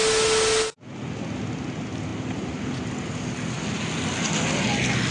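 A loud hiss with a steady tone for about a second, ending in an abrupt cut. Then steady outdoor traffic ambience on a wet street, with a low engine hum under an even wash of noise.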